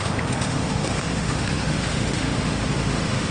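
Shallow muddy water trickling and splashing as hands scoop among catfish, with scattered small clicks.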